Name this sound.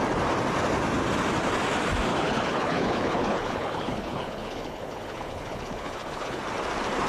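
surf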